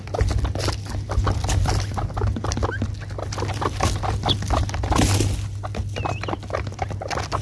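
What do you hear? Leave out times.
Helmeted guineafowl pecking birdseed off the tops of wooden stumps: a dense, continuous run of small, quick beak taps on wood. A few short, high calls come now and then.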